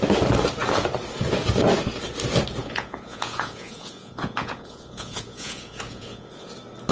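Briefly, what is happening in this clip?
Plastic single-serve coffee pods being handled and dropped one by one into the slots of a coffee pod storage drawer: irregular light clicks and rattles in short clusters, with rustling between.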